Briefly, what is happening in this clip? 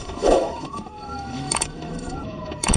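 Police car siren wailing, its pitch slowly rising and falling, with a few sharp knocks.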